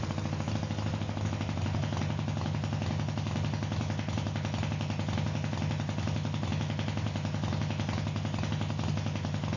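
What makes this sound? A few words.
motorcycle engine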